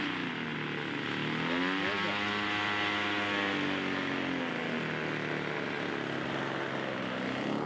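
38cc two-stroke gas engine of a large RC plane running while it taxis on grass. Its pitch swells and falls away about the middle as the throttle is opened and eased, and climbs again near the end.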